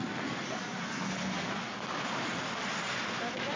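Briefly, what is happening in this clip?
Ice hockey play in a rink: a steady din of skates and sticks with repeated sharp knocks of sticks, puck and boards.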